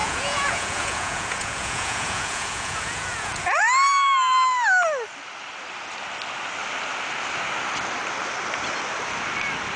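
Steady wash of small waves at the shoreline, with one loud, high-pitched shout of about a second and a half a little under four seconds in that holds its pitch and then falls away.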